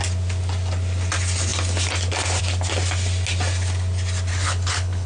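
Paper rustling and light clicks of small items being handled, in scattered short bursts over a steady low hum.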